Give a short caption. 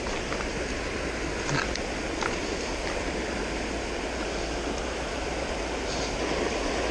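Steady rush of a flowing stream.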